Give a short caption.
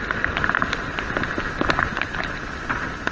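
Heavy rain pattering on an SJCAM SJ4000 action camera's waterproof housing on a moving motorcycle: many irregular sharp taps of drops over a steady rush of wind and wet road.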